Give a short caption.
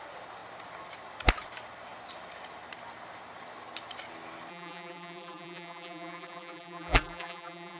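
A fairway wood striking golf balls off range turf.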